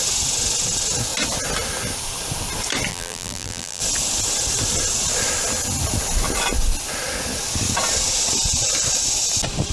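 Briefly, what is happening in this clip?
Garden rake's tines scratching through loose raised-bed soil as it is levelled: a hiss that swells and fades with the strokes.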